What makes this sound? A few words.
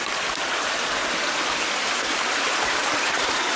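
creek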